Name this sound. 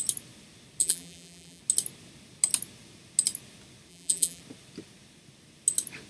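computer mouse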